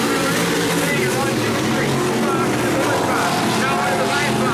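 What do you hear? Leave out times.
Several dirt-track stock car engines running together as the cars circle the oval, their pitch rising and falling as they speed up and back off.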